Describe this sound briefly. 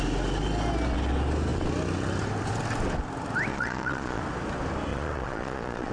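Busy street traffic: vehicle engines running and passing.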